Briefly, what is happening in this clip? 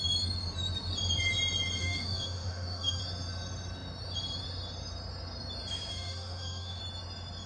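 SunRail bilevel commuter train's steel wheels squealing on the rails as it pulls out of the station.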